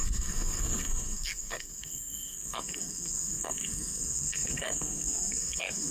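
Steady high-pitched insect drone, with a fainter pulsing trill underneath. About six sharp clicks and taps are spread through it, the loudest near the end, as a hook is worked out of a caught fish's mouth by hand. A low handling rumble comes in the first second.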